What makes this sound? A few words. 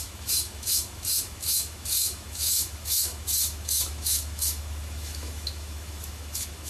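safety razor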